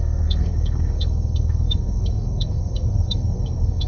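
Car engine idling while the car stands still, a steady low rumble, with a short high tick repeating evenly about every three-quarters of a second.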